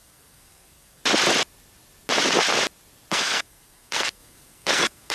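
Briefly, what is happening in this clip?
Aircraft headset intercom's voice-activated squelch opening and shutting in about nine short bursts of engine and cockpit hiss, each switched on and off abruptly, with near silence in between.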